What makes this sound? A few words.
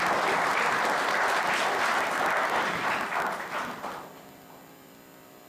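applause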